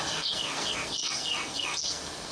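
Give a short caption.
Birds chirping in the background, short high calls scattered throughout.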